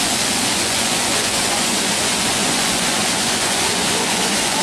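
Waterfall's falling water rushing steadily, a loud, even wash of noise.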